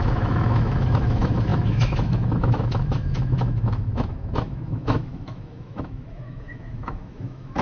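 Alpine coaster sled running on its steel rails: a steady low rumble of the wheels that fades about halfway through as the sled slows, with a string of sharp clacks, two or three a second, as it rolls in.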